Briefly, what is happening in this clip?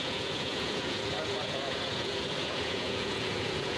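Sliced onions sizzling as they are tipped into hot oil in a large steel cooking pot. The sizzle is a loud, steady hiss.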